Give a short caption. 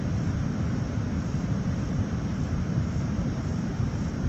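Steady rush of water from a waterfall, a constant deep noise that does not change.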